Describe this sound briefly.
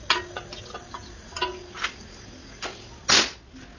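Gas torch hissing faintly as it heats an aluminium joint for brazing, with scattered sharp metallic clicks and knocks.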